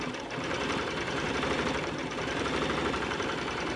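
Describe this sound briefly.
Brother electric sewing machine stitching through fabric.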